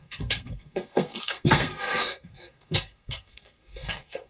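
Close-up eating sounds: a mouthful of food being chewed with lip smacks, and fingers working rice on the plate, heard as a string of irregular wet clicks with a longer rustle about two seconds in.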